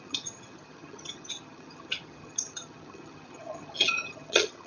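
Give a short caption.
Close-up chewing of a raw vegetable salad of greens, cucumber and carrot: faint crunches and small mouth clicks scattered throughout.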